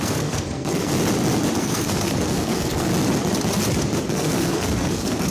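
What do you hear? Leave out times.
Ground fireworks barrage going off at very close range: dense, rapid bangs and crackling that merge into one loud, unbroken wall of noise, with no let-up.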